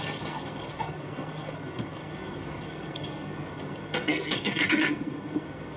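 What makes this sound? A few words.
dishes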